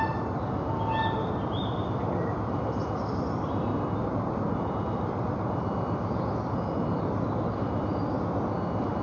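Class 66 diesel locomotive with its two-stroke V12 engine, heading a freight train: a steady low rumble as it approaches. Birds chirp near the start, and a faint high note repeats about once a second.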